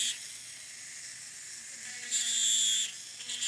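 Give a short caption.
Dental lab handpiece running, its burr grinding a groove into an acrylic oral appliance along the crack line, over a steady motor whine. The grinding comes and goes as the burr bites.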